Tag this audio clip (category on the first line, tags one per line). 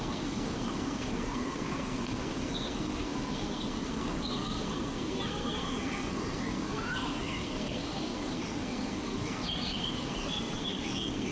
Soundscapes > Nature
raspberry-pi
nature
data-to-sound
alice-holt-forest
field-recording
Dendrophone
modified-soundscape
soundscape
sound-installation
weather-data
natural-soundscape
artistic-intervention
phenological-recording